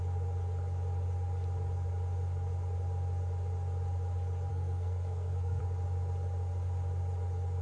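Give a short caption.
A steady low hum with faint higher tones above it, holding the same level without any distinct events.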